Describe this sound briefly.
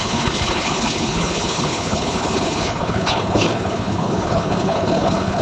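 Homemade engine-driven circular rip saw (srekel) cutting lengthwise through a mahogany log: steady saw-through-wood noise over the running engine, with a few short sharp knocks.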